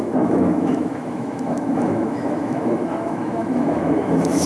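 Subway train running through a tunnel, heard from inside the front car: a steady low rumble with scattered light clicks and a faint wavering motor whine, and a short hiss about four and a half seconds in.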